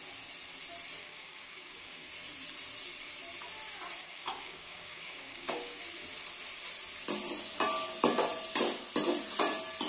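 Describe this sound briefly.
Onions and tomato sizzling as they sauté in oil in an aluminium kadai, a steady hiss.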